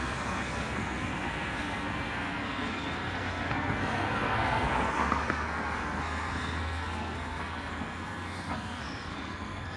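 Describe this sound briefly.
City street traffic: cars driving past on the road.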